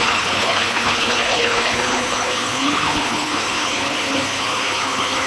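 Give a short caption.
Small RC flying model's propeller and motor whining steadily, its pitch rising and falling as the throttle is worked, over a constant low hum.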